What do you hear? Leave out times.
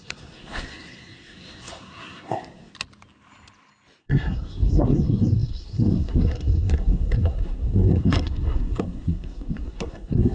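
Wind buffeting the camera microphone in irregular low rumbling gusts.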